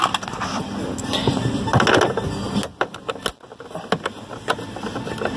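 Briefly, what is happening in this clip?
Light, irregular clicks and small knocks of hand tools working out the small bolts around a pickup's dashboard instrument cluster.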